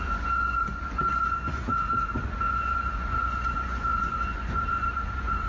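John Deere 524K wheel loader running with a high, nearly unbroken alarm tone over the low rumble of its diesel engine as it backs away: its reverse warning alarm. A few knocks sound about one and a half seconds in.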